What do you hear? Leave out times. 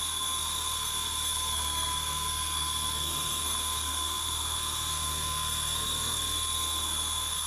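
Electric motor whine of a WLToys V912 RC helicopter in flight, recorded close up by a camera mounted on the model. It is a steady high whine whose pitch wavers slightly a few times as the throttle changes, over a low rumble.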